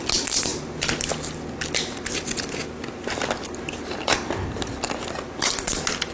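Scattered light clicks, taps and rustles of hands and vegetable pieces being handled in a metal roasting pan.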